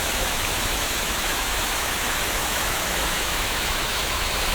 big old sparkling sculpture fountain on square place
international cityscapes - social ambiences and topographic field recordings